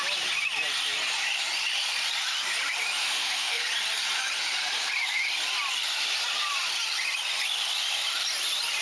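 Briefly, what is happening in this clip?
A pack of radio-controlled 4WD short course trucks racing on a dirt track: a steady hiss of tyres on loose dirt, with many short rising and falling motor whines as the trucks speed up and slow down through the corners.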